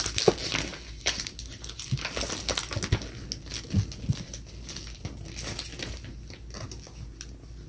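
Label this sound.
foil wrapper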